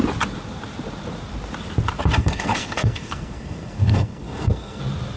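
Loose jog wheel of a Blackmagic DaVinci Resolve Speed Editor rocked sideways by hand, giving scattered knocks and clicks, the sharpest about three quarters through. The shaft of its magnetic encoder has play, which the owner puts down to worn bearings.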